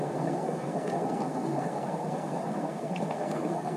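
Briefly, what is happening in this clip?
Steady underwater ambience recorded on the seabed: a low, even water hiss with a fine crackle running through it.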